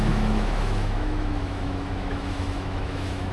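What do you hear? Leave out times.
A small wooden motorboat's engine running steadily at speed as a low hum. Water rushes along the hull and wind buffets the microphone.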